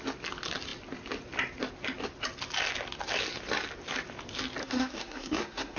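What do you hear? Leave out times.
Close-miked biting and chewing of crispy fried chicken: crunchy bites of the coating and wet chewing, full of irregular crackles and clicks.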